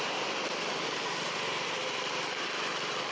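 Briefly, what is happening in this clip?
Steady rushing outdoor background noise with no distinct calls.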